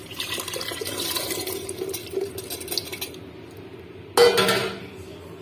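Boiled kidney beans with their cooking water poured from a bowl into thick masala gravy in a steel pot, a wet splashing pour lasting about three seconds. About four and a half seconds in, a short loud clatter of a steel spoon against the pot.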